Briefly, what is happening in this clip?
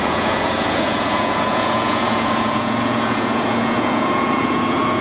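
CAT 637 wheel tractor scrapers working, their diesel engines giving a steady heavy drone with whining tones that shift in pitch as the load changes.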